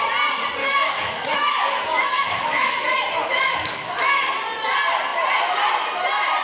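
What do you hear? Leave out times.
A volleyball being hit and thudding during a rally, amid the chatter and calls of many players and spectators echoing in a large gymnasium.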